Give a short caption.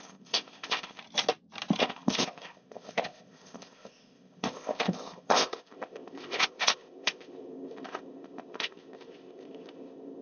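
Workshop handling sounds: repeated knocks and clatter of wooden boards.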